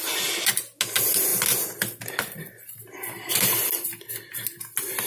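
A handful of small, sharp clicks and taps spread over several seconds, with faint handling rustle between: a screwdriver and small screws working on the metal CPU heatsink of an opened laptop as the cooler's screws are undone.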